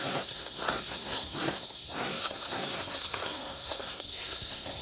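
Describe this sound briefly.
Steady chorus of night insects, a constant high-pitched hiss. Faint voices and a few light clicks sound underneath.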